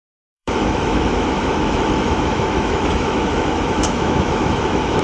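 British Rail Class 47 diesel locomotive idling at a standstill, its Sulzer twelve-cylinder engine running steadily. The sound starts abruptly about half a second in and cuts off abruptly near the end.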